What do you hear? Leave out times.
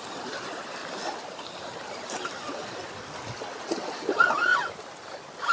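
Small waves washing and trickling over the shore rocks, a steady wash.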